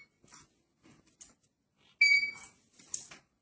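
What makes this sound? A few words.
parakeet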